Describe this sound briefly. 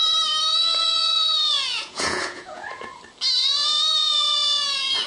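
Kittens meowing.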